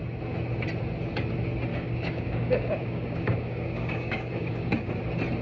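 Steady machine hum with scattered, irregular light clicks and knocks over it.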